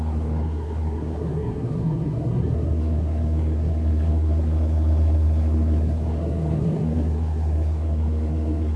Farne Islands ... - Grey Seal Cruise ...
Grey seal cruise ... approaching Staple Island ... commentary about guillemots and grey seals ... background noise ... lavalier mics clipped to baseball cap ...
UK